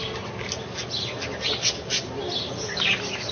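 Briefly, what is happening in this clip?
Small birds chirping: many short, high chirps, some in quick clusters.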